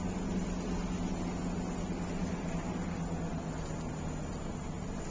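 Engine drone and road rumble heard from inside the cabin of a long-distance coach driving at speed. A steady engine hum sits over the rumble and drops away about four and a half seconds in.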